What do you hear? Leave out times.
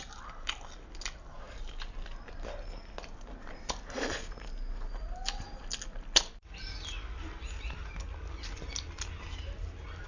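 Close-miked eating sounds: chewing with wet mouth clicks and lip smacks while biryani is eaten by hand. One sharp click.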